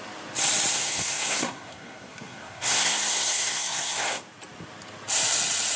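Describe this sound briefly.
A power tool run in repeated bursts while a starter motor is being removed or fitted.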